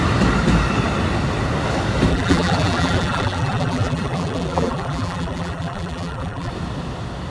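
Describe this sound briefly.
NJ Transit multilevel commuter train rolling past: a steady rumble of steel wheels on rail with a few sharp clicks and a faint high whine.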